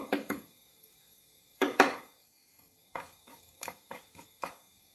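Sharp knocks and scrapes of hands and a small tool on a rice cooker's plastic bottom cover as dirt and dead insects are cleared out. There are three quick strokes at the start and a louder one about two seconds in, then a faster run of about seven lighter ones.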